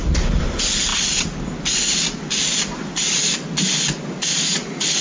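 Aerosol spray can of fabric dye hissing out in about eight short spray bursts, roughly one every two-thirds of a second.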